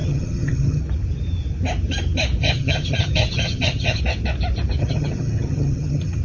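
A bird calling a rapid run of about a dozen short notes, about five a second, starting about one and a half seconds in and fading away.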